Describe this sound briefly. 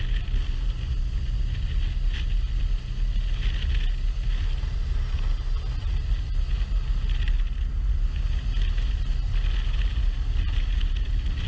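Motorcycle cruising at steady road speed: a constant rumble of wind buffeting the microphone, with engine and road noise underneath and a steady hiss on top.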